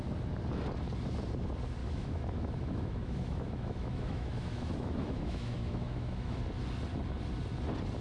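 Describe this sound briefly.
Small aluminium boat running at speed through choppy sea: steady wind buffeting the microphone over the drone of the outboard motor and the rush of water past the hull.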